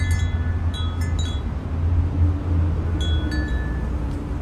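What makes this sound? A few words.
chimes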